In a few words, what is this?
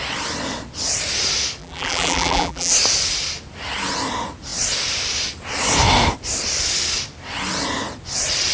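breathing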